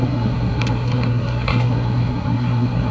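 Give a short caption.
Steady low mechanical hum, with scattered small clicks and taps of a metal spoon against a clear plastic container and faint eating sounds.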